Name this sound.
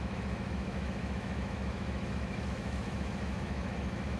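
diesel locomotive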